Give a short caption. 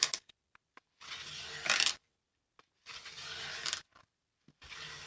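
Small Japanese wooden hand plane (kanna) taking repeated shaving strokes across a thin wooden board.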